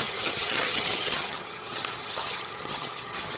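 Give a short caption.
Plastic bag crinkling in scattered sharp crackles as steamed purple sticky rice is handled in it.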